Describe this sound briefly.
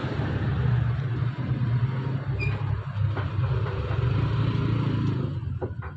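A motor vehicle's engine running steadily.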